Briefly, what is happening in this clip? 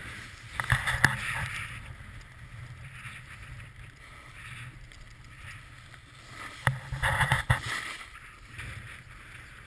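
Snowboard scraping and hissing over packed snow while carving down the slope.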